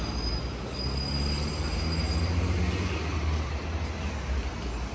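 Steady low rumble of vehicle traffic, with a faint thin high-pitched whine through the first half.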